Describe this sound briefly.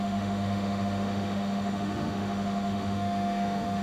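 Steady hum of the small electric motor on a rod-building turning machine as it runs.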